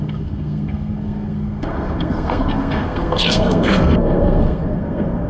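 Water lapping and gurgling around a plastic fishing kayak, with a low steady hum for the first couple of seconds and a short burst of sharp splashing about three and a half seconds in.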